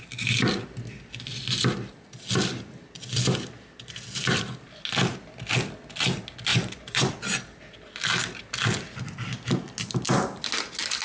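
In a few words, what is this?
knife chopping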